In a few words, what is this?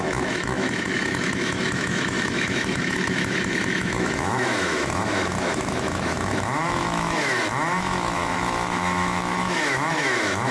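chainsaw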